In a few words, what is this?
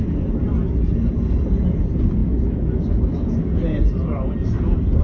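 train whistle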